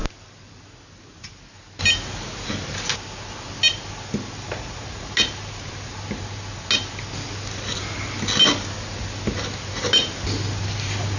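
Battery spot welder firing its probes through a nickel strip onto 18650 cell terminals: faint sharp clicks at irregular intervals, a few carrying a short beep, over a low steady electrical hum that grows a little louder near the end.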